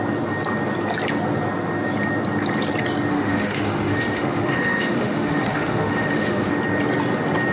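Water splashing and dripping in a plastic basin as hands scoop and pour it over a baby monkey, with many small drips and splashes.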